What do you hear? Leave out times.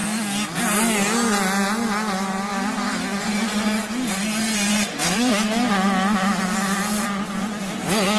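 85cc two-stroke motocross bikes racing, several engines at once, revving up and down through the gears.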